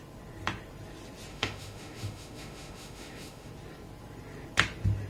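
Wooden rolling pin rolling out paratha dough on a board: faint rubbing, with a few light clicks of wood touching the board, the sharpest near the end.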